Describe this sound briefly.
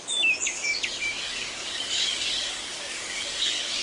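Forest bird calls.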